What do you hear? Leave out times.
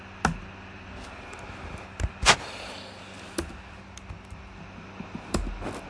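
Computer keyboard typing: irregular key clicks and taps, a few louder keystrokes, over a faint steady low hum.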